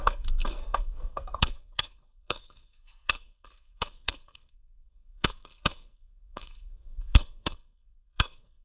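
Tanfoglio Stock II 9x19 mm pistol firing a rapid string of about a dozen shots, most of them in quick pairs, a stage course of fire in practical shooting.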